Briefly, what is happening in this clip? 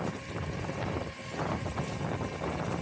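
Wind noise on the microphone and road noise from a Kaabo Wolf Warrior X GT electric scooter being ridden over wet pavement, a steady rush with a few light knocks scattered through it.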